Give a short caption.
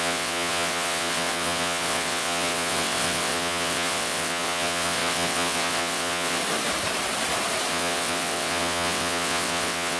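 Steady rushing of falling or flowing water, a loud, even hiss with no breaks.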